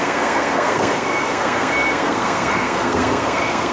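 Steady rushing trackside noise with a high beeping tone that comes and goes. Two sharp knocks sound about two seconds apart.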